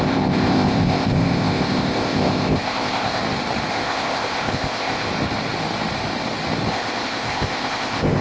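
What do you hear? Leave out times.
Fan of a Goodman outdoor air-conditioning condenser with a clogged coil, running steadily with its discharge air rushing over the microphone.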